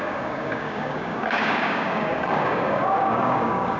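Ice hockey rink ambience: a murmur of spectators and distant calls from the players, with a sharp clack of stick and puck about one and a half seconds in and a lighter one a second later.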